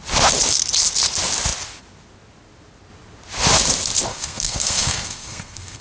Picking loose change in pocket
Recorded with the Uni mics on a Tascam DR-100mkiii.
Taking some cash and/or loose change from denim pants pockets. Coins and notes.
cash, coins, money, picking